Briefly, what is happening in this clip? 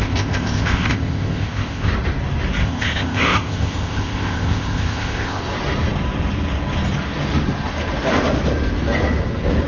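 Freight train cars rolling past close by: a steady low rumble of steel wheels on rail, with scattered sharp clicks and knocks.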